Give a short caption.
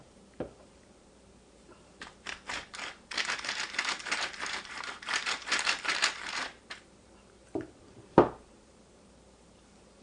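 Hand handling of a Ryobi caulking gun's plastic gear housing and toothed metal plunger rod, clogged with dried caulking.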